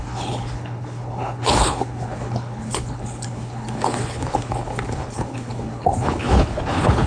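A Boxer–Labrador mix puppy chewing on a toy: faint, scattered gnawing clicks, busier and louder over the last second or so, over a steady low hum.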